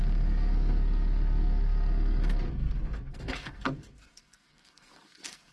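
Volvo EC35C mini excavator's diesel engine idling steadily, then shut off about two seconds in and running down to a stop over a second or so, after a cool-down idle. A few light clicks follow in the quiet.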